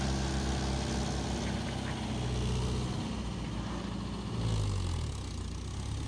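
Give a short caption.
Diesel engine of a Mahindra Yuvo 575 tractor running steadily.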